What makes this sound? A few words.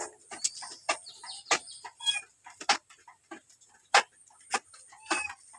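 kitten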